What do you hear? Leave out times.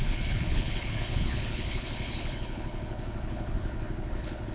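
Low, uneven background rumble.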